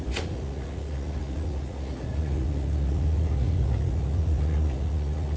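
A low steady rumble that grows louder about two and a half seconds in, with one sharp click near the start.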